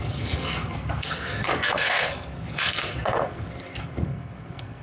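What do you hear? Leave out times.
Handling noise close to the microphone.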